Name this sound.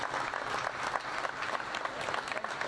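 applause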